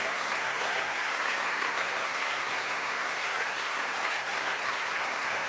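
A large crowd applauding, a dense, even clapping that holds steady.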